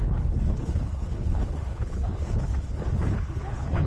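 Wind buffeting a helmet-mounted camera's microphone, a steady low rumble that rises and falls, while the rider walks the horse across an open field.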